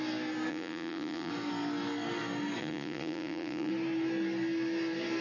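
Lifted mud truck's engine held at high revs as its tires spin through the mud pit. Its pitch is nearly steady, dipping slightly about a second in and stepping back up a little after three seconds.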